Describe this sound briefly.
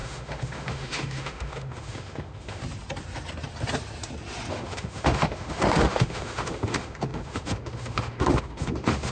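Cardboard parts box being handled and opened.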